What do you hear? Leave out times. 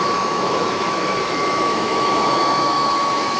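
Kirby Classic III upright vacuum running on carpet: a steady high whine over a rushing of air, its level swaying as it is pushed back and forth.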